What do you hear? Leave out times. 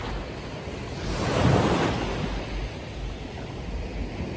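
Small waves breaking and washing up a sandy beach, each wash swelling and fading.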